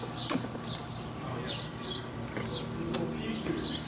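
Small birds chirping faintly, with a sharp click about half a second in and another near three seconds from handling the A/C manifold gauge set as its valve is opened.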